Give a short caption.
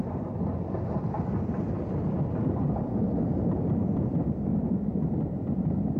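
Steam locomotives running with passenger trains: a continuous rush of exhaust and rolling wheel noise.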